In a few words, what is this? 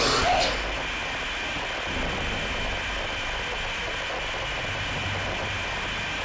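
static noise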